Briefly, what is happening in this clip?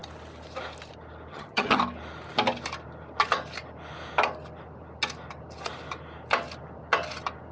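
A steel pry bar jabbing and scraping packed mud off a steel skid.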